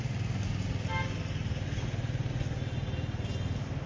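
A small engine running steadily with a low hum, and a brief high-pitched chirp about a second in.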